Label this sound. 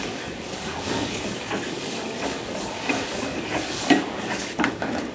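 pot stirring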